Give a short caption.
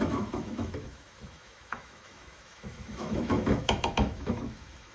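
Chicken curry sizzling in a hot pan while a spoon stirs and scrapes through it in bouts, with a few sharp knocks of the spoon against the pan.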